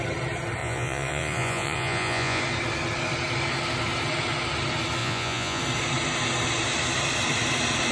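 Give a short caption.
Honeybee colony buzzing, a steady drone with one held pitch, from bees massed on exposed comb in an opened irrigation valve box.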